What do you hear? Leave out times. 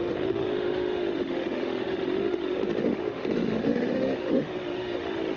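KTM 300 XC's two-stroke single-cylinder engine running at low revs while riding slowly, its pitch wavering as the throttle is rolled off and on.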